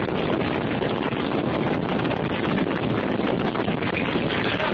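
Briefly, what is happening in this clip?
Steady, loud wind and road noise buffeting the camera's microphone inside a moving car.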